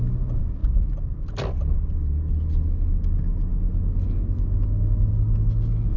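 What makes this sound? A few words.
car engine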